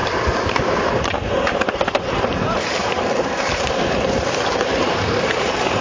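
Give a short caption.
Skateboard wheels rolling over asphalt, a continuous loud rumble, broken by a few sharp clacks of the board.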